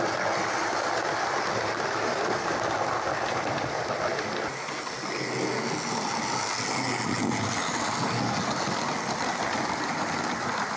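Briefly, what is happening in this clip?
OO-gauge model train running past close by, its wheels and motor making a loud continuous rattle on the track.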